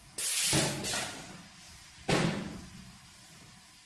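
Pneumatic cylinders of a manual clip spring pin assembly machine firing twice: about half a second in, a half-second blast of air hiss ending in a clunk, then just after two seconds a sharp metallic clack with hiss that fades away.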